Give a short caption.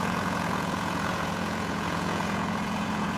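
North American AT-6 Texan's nine-cylinder Pratt & Whitney R-1340 radial engine running steadily at low power with the propeller turning, as the plane taxis on grass.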